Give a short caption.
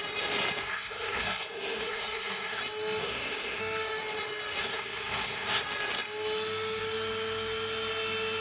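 Dremel rotary tool running steadily with a diamond cutting disc, its motor whining, while a porcelain piece is pressed against the flat face of the spinning disc again and again; each contact brings a loud, high grinding hiss as the porcelain is ground flat and its sharp edges taken off.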